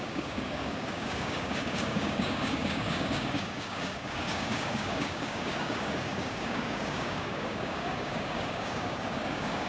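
Freight train of autorack cars rolling past: a steady rush of steel wheels on rail, with a run of quick wheel clicks over the rail joints in the first half.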